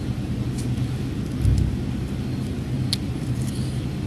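Steady low background hum with a soft thump about one and a half seconds in and a few faint clicks near the end.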